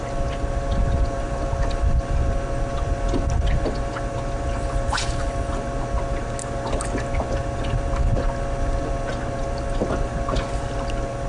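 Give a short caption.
Water lapping and sloshing against a bass boat's hull, with a steady faint whine underneath and scattered light clicks.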